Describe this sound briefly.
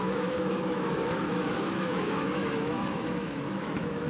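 Several winged sprint cars racing on a dirt oval, their V8 engines making a steady, continuous din, with individual engine notes rising and falling in pitch as cars power through the turns.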